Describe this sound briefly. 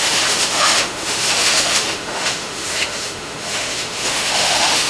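A rolled-up pad of steel wool scrubbing softened paint and chemical paint stripper off a car panel: an uneven rubbing hiss that comes and goes with the strokes.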